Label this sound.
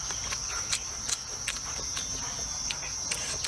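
rooster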